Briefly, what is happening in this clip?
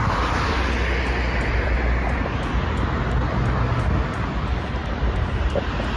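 Road traffic on a multi-lane road below.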